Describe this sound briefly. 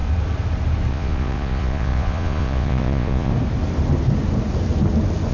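Thunderstorm: steady rain over a continuous deep rumble.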